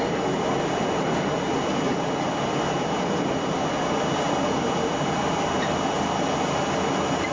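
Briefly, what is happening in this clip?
New York City subway noise: a steady loud rumble and hiss of trains at the platform.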